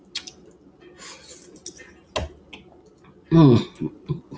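Close-miked eating sounds of a sauce-covered boiled egg: wet chewing and mouth smacks with sharp clicks. A short voiced sound from the eater comes about three and a half seconds in, the loudest moment.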